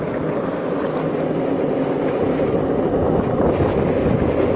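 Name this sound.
skateboard wheels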